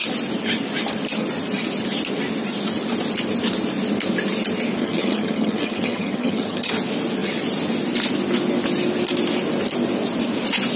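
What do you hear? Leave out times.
Malunggay (moringa) leaves being stripped by hand from their stems into a stainless steel bowl: irregular small snaps and clicks of twigs and leaf stalks breaking, a few of them sharper and louder.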